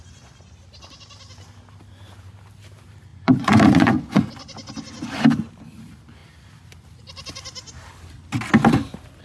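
Goats bleating: a few loud, harsh calls about a third of the way in and again near the end, with fainter bleats between them.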